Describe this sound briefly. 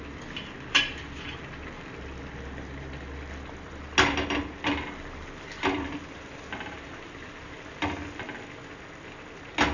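Buttered pav buns sizzling faintly on a hot iron tawa, with scattered sharp clicks and knocks of a knife and the bread being set down and pressed onto the pan.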